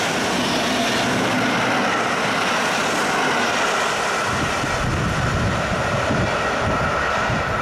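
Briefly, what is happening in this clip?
EP07 electric locomotive hauling an Intercity passenger train past at speed.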